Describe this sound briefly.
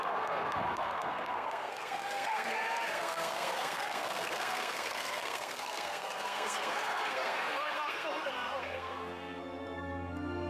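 Racetrack grandstand crowd cheering and yelling while a horse race is run. It builds to its loudest as the field comes down the stretch.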